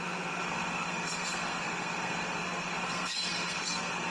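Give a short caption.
A few sharp metal knocks from steel tools at work on an excavator swing bearing ring gear.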